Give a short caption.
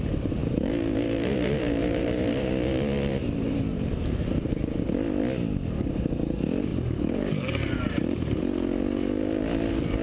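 Dirt bike engine heard close up from an on-board camera, revving up and down continuously as the rider works the throttle and gears along a trail.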